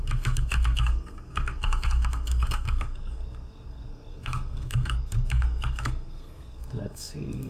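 Typing on a computer keyboard: three runs of quick keystrokes with short pauses between them.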